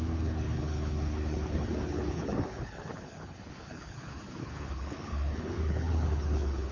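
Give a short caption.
Can-Am Maverick 1000 side-by-side's V-twin engine, heard from inside the open cab while driving, revving up and easing off again and again as it climbs and drops over sand.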